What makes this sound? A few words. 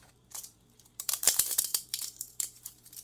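plastic supports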